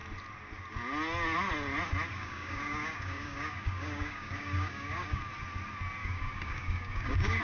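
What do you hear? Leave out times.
Dirt bike engine heard from onboard, its pitch rising and falling over and over as the throttle is worked and gears are changed, over a low rumble with knocks from the bike.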